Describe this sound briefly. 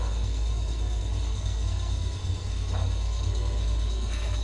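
Steady low rumble of a car driving, heard from inside the cabin.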